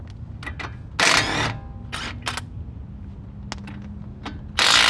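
Cordless impact wrench with a 21 mm socket removing the tie rod end nuts: a short whir of the motor about a second in and a few light clicks, then loud, dense hammering of the impact mechanism starting near the end.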